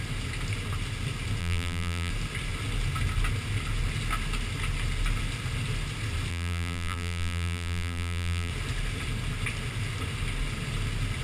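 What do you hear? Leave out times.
Steady rain falling, with a scatter of raindrops tapping on the camera.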